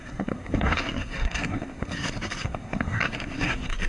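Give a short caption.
Shoes and hands scuffing and scraping on sandstone rock during a steep scramble: many short, irregular scrapes and knocks.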